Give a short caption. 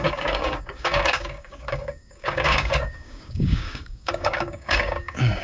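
Steel floor jack being handled: a string of irregular metal clanks, clicks and scrapes.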